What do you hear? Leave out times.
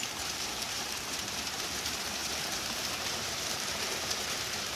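Hail falling hard and steadily on a wooden deck, lawn and trees: a dense, even hiss made of countless small ticks.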